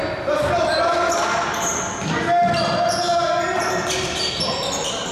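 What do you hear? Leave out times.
Basketball game in a gymnasium: the ball bouncing on the hardwood court amid players' and spectators' shouts, echoing in the large hall.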